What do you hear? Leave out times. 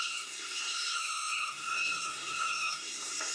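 Compact trim router running at a steady high whine, its pitch wavering slightly as the bit cuts along the edges of wooden parts, with repeated short rasping bursts as it bites into the wood.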